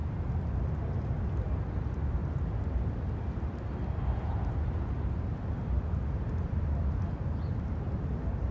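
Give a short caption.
Steady low outdoor rumble of wind and street noise, with faint scattered ticks.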